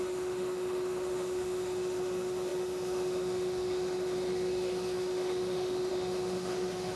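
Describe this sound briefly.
DigiCam CNC router spindle running steadily at high speed as it cuts printed sign material, giving a constant whine over the steady hiss of its dust-extraction vacuum.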